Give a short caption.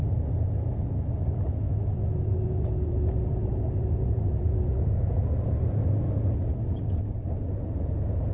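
Concrete mixer truck's diesel engine running with a steady low rumble.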